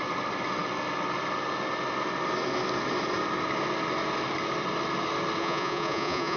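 Honda Ruckus scooter running steadily at cruising speed, its engine blended with wind and road noise.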